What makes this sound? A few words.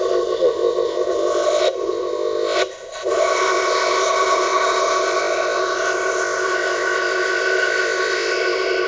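steam whistle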